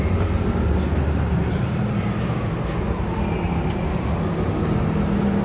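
Steady city traffic rumble, with faint rising and falling tones from passing vehicles.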